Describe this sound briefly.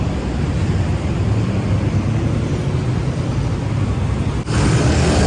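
Busy city road traffic: cars passing, a steady rumble of engines and tyres.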